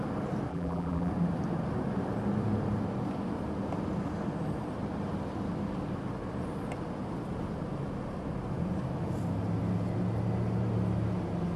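A car engine running steadily amid street traffic noise, its low hum growing a little stronger near the end.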